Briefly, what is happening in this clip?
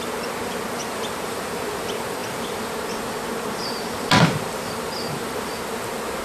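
Honey bees buzzing steadily around an opened hive.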